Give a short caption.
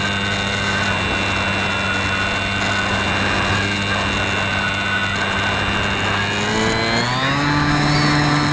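Model airplane's motor and propeller heard from the onboard camera, running steadily with a pitched whine and wind rush.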